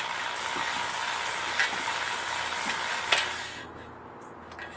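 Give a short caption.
Electric drill spinning a stone cylinder hone in a K24Z7 engine block's sleeved cylinder bore, the brake-fluid-wetted stones scraping the wall with a steady whirring hiss and a few sharp clicks as the hone scuffs a crosshatch into the bore.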